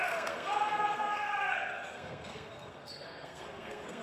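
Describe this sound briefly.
A volleyball rally in a large gym. Sharp slaps of hands hitting the ball ring out in the hall.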